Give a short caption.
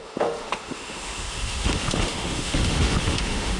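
Downhill mountain bike rolling down a trail and picking up speed: tyre rumble and wind on the camera's microphone grow louder.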